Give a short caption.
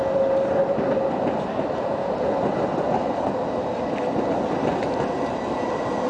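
Articulated street trams running over street-level track, a steady rumble of wheels on rails with a faint held tone.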